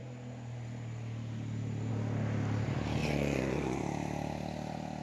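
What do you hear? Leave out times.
A motor vehicle driving past.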